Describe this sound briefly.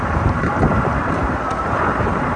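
Wind buffeting the microphone and tyre noise from a moving fat-tyre e-bike, a Cyrusher XF800, with a faint steady high whine.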